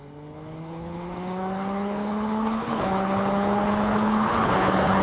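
Triumph Daytona 675's three-cylinder engine accelerating, its pitch climbing steadily, then a quick upshift about two and a half seconds in drops the note, after which it pulls at a steadier pitch under a rising rush of wind. The sound fades in from silence at the start.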